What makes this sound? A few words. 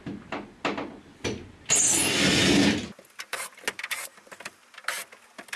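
cordless drill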